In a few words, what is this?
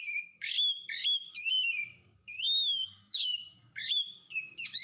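magpie-robin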